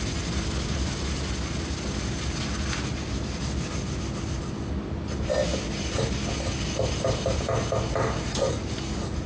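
Scrub sponge rubbing hard on a stainless steel pot, scouring off burnt-on pudding. A steady scrubbing rasp, then a run of short squeaks, about three a second, over the last few seconds as the sponge grips the steel.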